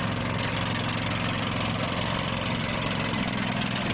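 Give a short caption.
Engine of the LifeTrac II, an open-source hydraulic-drive tractor, running steadily as it is driven.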